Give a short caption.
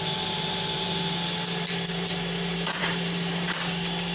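3D printer's fans humming steadily.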